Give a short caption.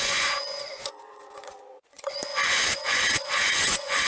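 Bowl gouge cutting the inside of a pine and plywood bowl spinning on a wood lathe: rough, hissing cuts over a steady hum, in three long stretches broken by many short breaks, with near-silent pauses between them.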